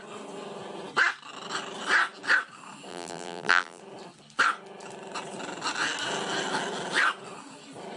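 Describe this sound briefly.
Small black-and-tan long-haired dog howling with its head raised.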